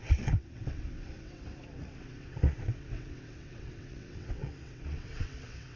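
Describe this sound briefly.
Boat engine running steadily while the boat is under way at sea, with a few sharp thumps as the hull meets the swell.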